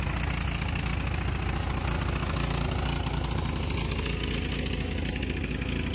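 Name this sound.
riding mower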